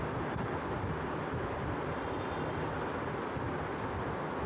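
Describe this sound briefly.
Steady rushing background noise with scattered faint clicks and no speech.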